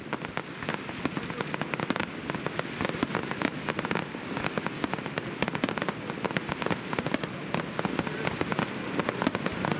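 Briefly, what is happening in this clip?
Fireworks display: aerial shells bursting in a dense, unbroken series of bangs, pops and crackles.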